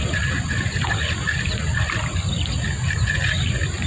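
Birds chirping in short repeated calls over a steady high insect drone and a low, steady rumble.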